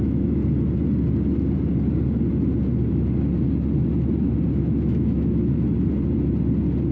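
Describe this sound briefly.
Jet airliner cabin noise heard from a window seat over the wing during the climb: a steady, loud low rumble of engines and airflow.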